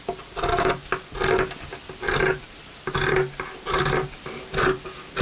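Scissors cutting through burlap (hessian): a series of about seven snips, roughly one a second, the loudest near the end.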